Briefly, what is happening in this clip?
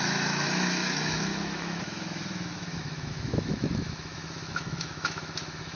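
Small engine of a homemade four-wheel micro scooter running as it is ridden along a street, its sound growing louder and fading again as it passes close by several times.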